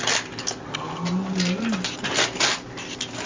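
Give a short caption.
Bagged fries being tipped out of a plastic bag, clattering in a run of small clicks onto aluminium foil lining a skillet, with the bag and foil crinkling.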